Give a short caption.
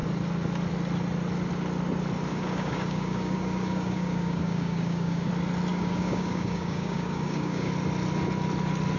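Small motorcycle engine running steadily at cruising speed, a low hum with a faint whine above it, heard from the rider's position.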